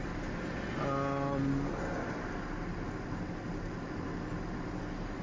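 Steady low rumble of a car idling, heard from inside the cabin while stopped. About half a second in, a person's voice holds a short hesitant 'uhh' for under a second.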